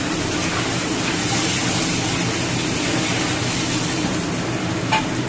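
Water poured from a steel mug into a hot wok of frying red masala, sizzling steadily.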